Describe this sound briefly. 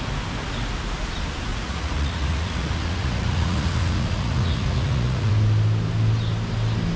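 Street ambience on a wet day: a steady hiss over a low vehicle engine hum that grows louder after about the midpoint, with a few faint high chirps.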